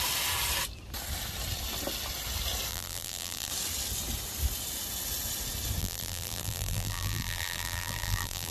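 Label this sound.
hose spray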